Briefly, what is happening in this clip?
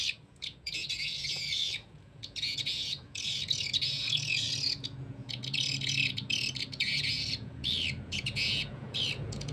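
Recorded swiftlet mating call (a lure sound for swiftlet houses) played through a pair of horn tweeters: rapid high twittering chirps in bursts with short breaks, over a faint low hum.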